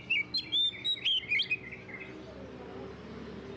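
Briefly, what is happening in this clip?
Oriental magpie-robin (kacer) singing.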